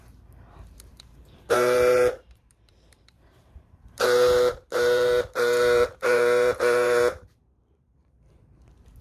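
Car horn honking: one honk, then after a pause four more honks in quick succession, each about half a second long. A few sharp knocks follow near the end.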